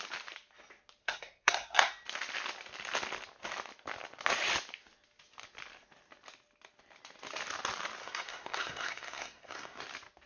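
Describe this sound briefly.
Brown butcher's paper crinkling and rustling in irregular bursts as a paper package of sausages is unwrapped by hand.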